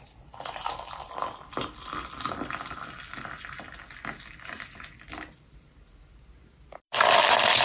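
Hot water poured from an electric kettle into a ceramic mug, a soft trickling pour lasting about five seconds. Near the end, a loud sizzle of an egg frying in a pan starts abruptly.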